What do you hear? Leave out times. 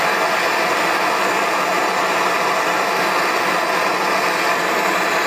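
Handheld MAP-gas torch burning steadily with an even hiss, its flame heating a soldered brass valve fitting on copper pipe to melt the solder.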